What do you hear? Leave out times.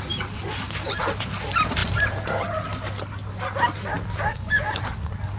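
Dogs barking and yipping in short scattered calls, with frequent crunches and clicks on gravel.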